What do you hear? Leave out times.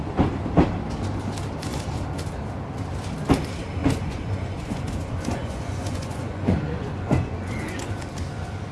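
Wheels of a 50-series passenger coach, heard from inside the coach, clicking over rail joints in close pairs over a steady low running rumble. The clicks thin out and the sound grows quieter as the train slows alongside a station platform.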